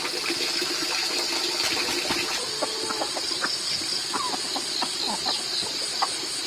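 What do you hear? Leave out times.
Farmyard sounds: chickens clucking over a steady high hiss, with many small clicks and rustles.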